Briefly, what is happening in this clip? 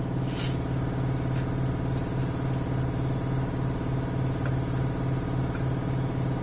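Steady low machine hum, an even drone with a strong low tone and overtones, from the motor equipment of an airbrushing spray booth.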